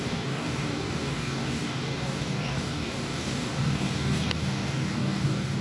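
Steady low mechanical drone, with a single faint click about four seconds in.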